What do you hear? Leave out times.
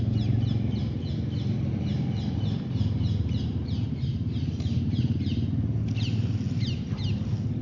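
Small birds chirping in quick, repeated high notes over a steady low rumble.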